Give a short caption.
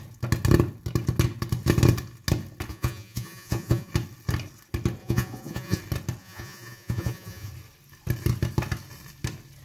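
Popcorn kernels popping in a glass-lidded pan of hot ghee and sugar.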